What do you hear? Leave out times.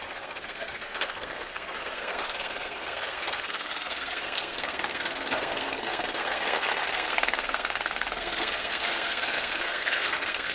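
Ryobi cordless saw cutting a thin metal sheet: a loud, rattling power-tool buzz as the blade chatters through the metal, easing off briefly a few times as the sheet is turned.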